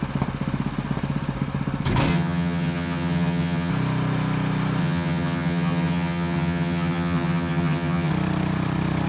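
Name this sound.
small engine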